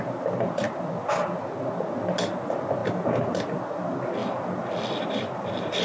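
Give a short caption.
Light scattered clicks and ticks of fingers handling a Tomica Premium die-cast Nissan Fairlady Z 300ZX toy car, pressing it down on its sprung suspension. A steady low hum runs underneath.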